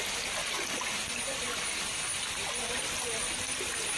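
Floodwater flowing and splashing steadily.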